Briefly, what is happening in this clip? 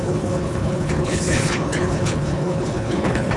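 Hawker wok station: a burner runs steadily under a large wok, while a long metal ladle scrapes and clanks against the wok, stir-frying noodles.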